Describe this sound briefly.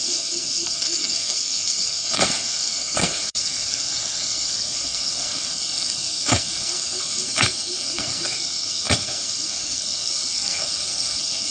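Machete chopping sugarcane stalks: sharp, irregular blows, some in quick pairs, over a steady high-pitched insect drone.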